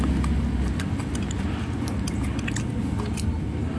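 Screwdriver tightening a small screw into the plastic battery cover of a toy train engine: faint scattered clicks and scrapes. A low hum fades out about a second in.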